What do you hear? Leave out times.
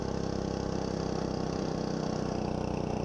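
Monster Moto 105 mini bike's 105cc single-cylinder four-stroke engine running steadily, its pitch wavering only slightly.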